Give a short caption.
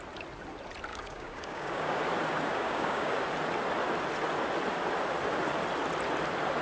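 Stream water flowing.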